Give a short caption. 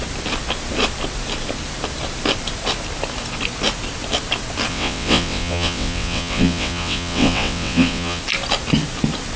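A person chewing and biting fried chicken and raw cucumber slices: irregular crisp crunches and small mouth clicks.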